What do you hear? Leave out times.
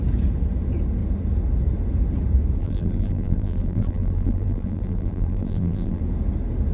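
Car driving slowly on a dirt road, heard from inside the cabin: a steady low rumble of engine and tyres, with a few light clicks or rattles here and there.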